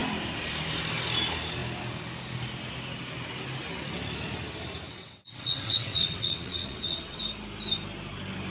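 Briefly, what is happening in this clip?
Light diesel trucks driving past one after another on a rough road, their engines running.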